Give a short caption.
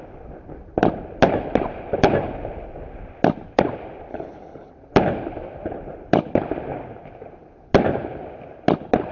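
Fireworks going off.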